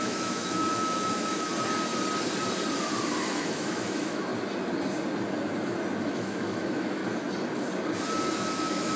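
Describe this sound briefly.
Machine noise in a vehicle workshop: a steady hum throughout.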